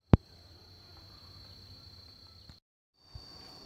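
A steady, high-pitched insect drone held on one tone, broken twice by brief silent gaps, with one sharp click just after the first gap.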